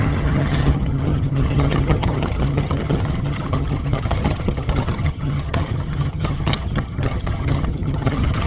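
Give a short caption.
Wind buffeting a helmet or chest camera's microphone over the tyres, chain and frame of a YT Capra mountain bike rattling and clattering down a fast downhill trail, with several brief lulls.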